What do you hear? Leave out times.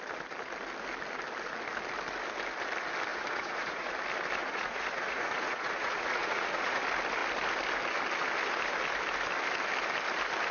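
A large audience applauding to welcome a speaker just introduced.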